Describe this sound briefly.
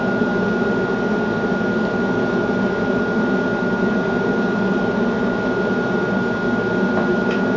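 Scanning club light running: a steady whirring hum with a faint high tone.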